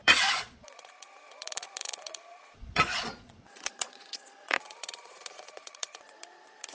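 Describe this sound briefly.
Chef's knife cutting vegetables on a wooden cutting board: scattered knocks of the blade on the wood and short scraping strokes, in bursts spread through.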